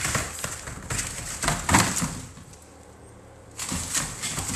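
American Bully puppies scrabbling about in wood shavings on a plastic paddling-pool floor: irregular rustling and clicking of claws and shavings, with a short lull about two and a half seconds in.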